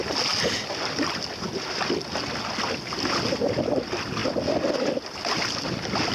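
Water rushing and sloshing along the hull of a small sailboat under way, with wind buffeting the microphone and a steady hiss.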